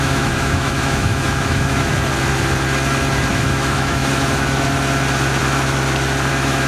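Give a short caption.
Motorboat engine running with a steady hum at a constant speed, under a constant rushing noise.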